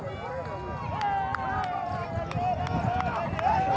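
A long, loud call held on one pitch, a man's voice drawn out for several seconds, with a few sharp knocks scattered through it.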